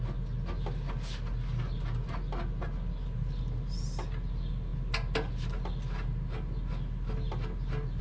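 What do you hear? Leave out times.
A hand screwdriver working screws out of the sheet-metal casing of an air-conditioner outdoor unit: scattered small clicks and metal taps over a steady low machine hum.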